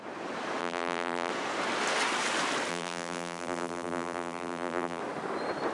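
Sea surf washing in over a sandy beach: a continuous rush of foamy water that swells about one and a half seconds in and eases again.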